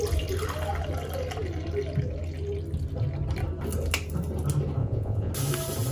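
Water poured from a jug into a plastic measuring cup, running and splashing as the cup fills.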